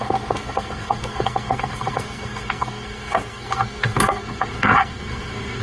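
Screwdriver driving a crossbar screw into the side plate of a Penn Peer 209 fishing reel: a run of light metal clicks, about three a second. About three seconds in, a few sharper metal knocks follow as the crossbars and plate are handled.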